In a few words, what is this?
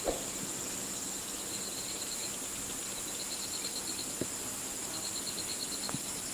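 insect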